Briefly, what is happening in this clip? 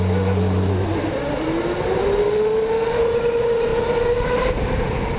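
Electric go-kart motor whining as the kart picks up speed.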